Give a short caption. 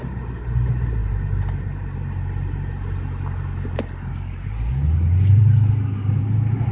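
Dodge Challenger SRT 392's 6.4-litre HEMI V8 running at low revs at walking-to-town speed, heard from inside the cabin.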